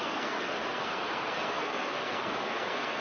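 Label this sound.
river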